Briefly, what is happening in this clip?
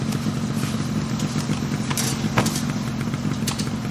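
Steady low rumble of a running vehicle engine.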